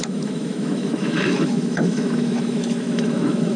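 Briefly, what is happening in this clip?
A steady low hum, like a small motor running.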